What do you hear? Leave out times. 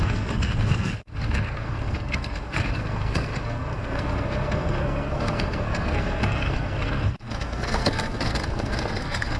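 Honda ADV150 scooter's 150 cc single-cylinder engine running as it rides along a rough dirt track, with tyre noise on the gravel.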